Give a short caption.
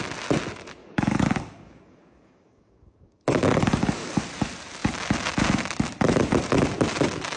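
Funke Paranoid 2 compound firework cake (116 shots, 30 mm) firing in fast volleys: rapid launch thumps and bursts, overlaid with the dense crackle of cracker effects.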